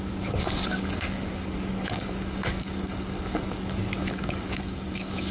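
Jeweler's screwdriver tip scraping and clicking against a small brass crimp sleeve as it is wedged into the seam to spread it: a few light, irregular metal ticks and scrapes. The crimp is still tight and has not yet given way.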